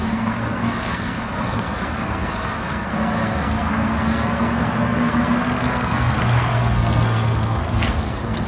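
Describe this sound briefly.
Steady outdoor rumble of nearby road traffic.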